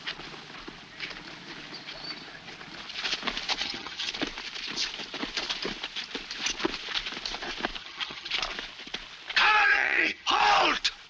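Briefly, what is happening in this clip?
Many feet marching and shuffling on a dirt road, an irregular patter of steps.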